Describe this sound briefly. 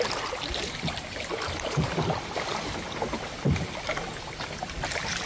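Kayak paddling: paddle blades dipping and splashing in the water, with scattered knocks of paddle on hull.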